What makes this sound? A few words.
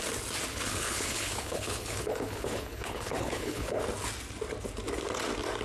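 foil wrapper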